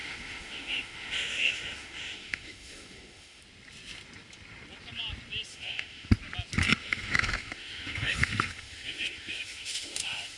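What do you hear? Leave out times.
Indistinct low talk mixed with mountain-bike handling noises: scattered clicks and knocks.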